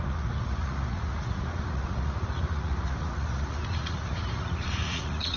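Wind rumbling on the microphone in the open, with a few short, high bird chirps near the end.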